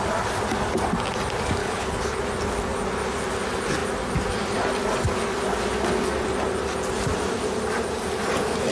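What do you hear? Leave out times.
Honeybees buzzing in a steady hum over an opened hive, with scattered knocks and clicks from handling. The beekeeper calls the colony booming for a winter hive.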